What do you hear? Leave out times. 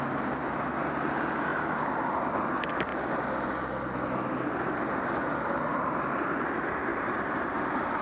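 Road traffic on a wet road: a steady hiss of tyres and engines from cars and vans close by, with a low engine hum coming and going and a few short clicks.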